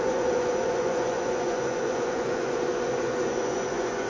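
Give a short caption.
1989 YCM Supermax TC-2 CNC lathe running under power, its 10 HP spindle drive giving a steady whine of several tones with a faint high whistle above.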